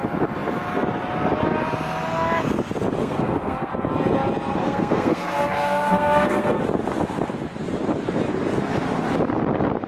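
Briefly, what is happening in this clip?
A car's engine running hard on a race course, climbing in pitch through each gear and dropping at each shift, over and over.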